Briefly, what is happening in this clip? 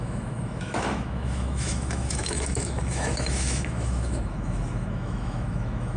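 Injection-moulded plastic model kit parts handled and set down on a cutting mat.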